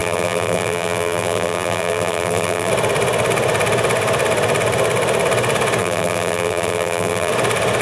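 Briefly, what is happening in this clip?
8mm film projector running: a steady mechanical whirr at an even level, unchanged across the cuts in the picture.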